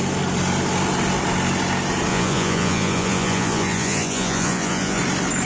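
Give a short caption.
Farm tractor's diesel engine running steadily under load, heard from the driver's seat, while it pulls a tine cultivator through hard, dry soil.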